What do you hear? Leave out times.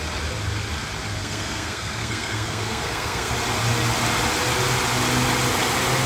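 Water jets of a large pool fountain rushing and splashing back into the water, the rush growing louder as a row of vertical jets starts up.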